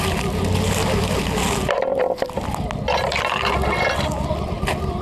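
Axial SCX10 II RC crawler's electric motor and geared drivetrain whining steadily as it crawls. The drive eases off about two seconds in with a few sharp clicks, then picks up again with the crackle of dry leaves under the tyres.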